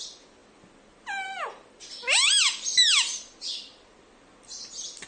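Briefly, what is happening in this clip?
Indian ringneck parakeet vocalising.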